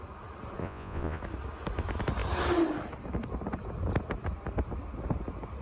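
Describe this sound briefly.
Wind buffeting and crackling on the microphone in a moving car, over low road rumble.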